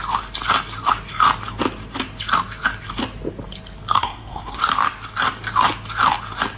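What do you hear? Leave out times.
Close-up crunching and chewing of ice, a person biting into frozen pieces and grinding them between the teeth.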